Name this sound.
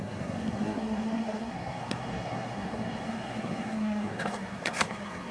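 motor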